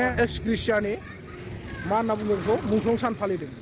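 A man talking, with a short pause about a second in.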